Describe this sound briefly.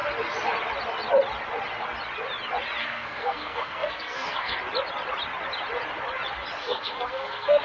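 Many birds chirping in a dense chorus, with scattered lower calls mixed in.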